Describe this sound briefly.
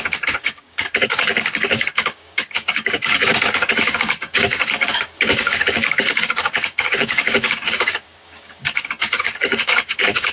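Fast touch-typing on a computer keyboard, a rapid stream of key clicks at roughly 85–89 words per minute.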